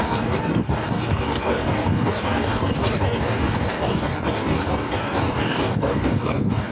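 A boat engine running steadily, a loud, even rumble.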